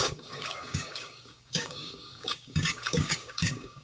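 A person chewing a mouthful of food, with a string of short, sharp mouth clicks and smacks.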